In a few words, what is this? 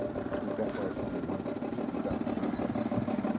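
model boat motor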